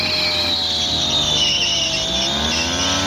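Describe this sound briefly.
Two-stroke moped engine held at high revs through a burnout, the rear tyre spinning on a board. The revs sag and climb again several times.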